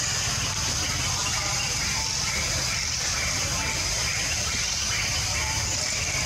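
Woodland ambience: a steady high insect buzz with faint, scattered bird chirps over a low rumble.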